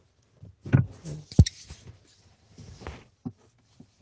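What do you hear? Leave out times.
Handling noise of a wire being fed and pulled behind a truck's dashboard: light rustling with a few scattered clicks and knocks.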